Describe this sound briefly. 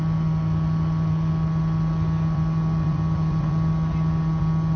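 Faulty ceiling loudspeaker in an airliner cabin giving out a loud, steady low hum over the cabin's rushing air noise.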